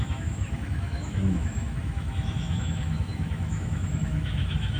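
Outdoor ambience at a swampy pool: a steady low rumble with a faint, high-pitched chirp repeating roughly once a second, and one short low call or grunt about one and a half seconds in.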